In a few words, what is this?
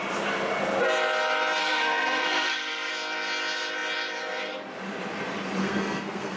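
train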